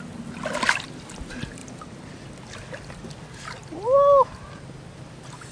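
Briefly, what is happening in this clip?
Water splashing and sloshing in irregular bursts as hands pull a fishing net through shallow floodwater and pick fish from it.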